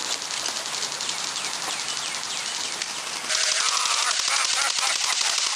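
Airsoft guns firing BBs in rapid full-auto, a fast even rattle of shots. The fire is fainter at first; about three seconds in, a close airsoft AK-47 replica takes over, much louder.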